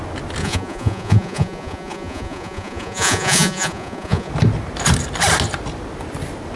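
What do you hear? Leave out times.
Cordless drill with a 5/16-inch bit drilling into the rusty steel pan of a vintage Schwinn banana seat, drilling out a fastener where the sissy bar attaches.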